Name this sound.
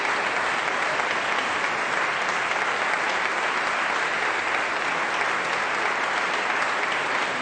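applause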